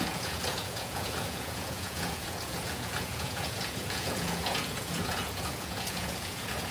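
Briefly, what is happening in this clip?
Light rain and water dripping just after a heavy downpour has ended: a steady hiss dotted with many small drip ticks.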